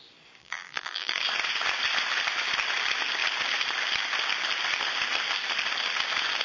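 Audience applauding, breaking out suddenly about half a second in and then holding steady as dense, even clapping.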